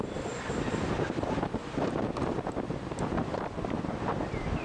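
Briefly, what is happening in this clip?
Wind on the microphone over the low, steady hum of a canal tour boat's engine.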